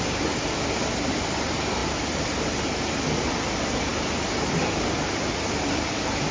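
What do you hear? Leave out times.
Steady rushing, water-like noise of aquarium tank equipment, water moving and bubbling without a break.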